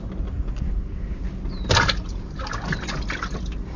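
Water splashing and trickling, with a sharp splash about two seconds in followed by a run of short clicks and knocks, over a steady low rumble.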